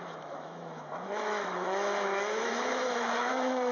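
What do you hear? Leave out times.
Rally car passing at full throttle.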